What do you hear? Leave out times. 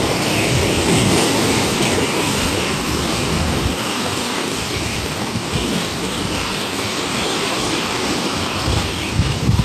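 Sea surf washing over a rocky shore as a steady hiss.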